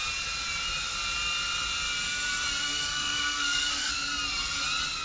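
DJI Avata FPV drone's propellers whining steadily in flight. The pitch jumps briefly about four seconds in, dips, then climbs back as the throttle changes.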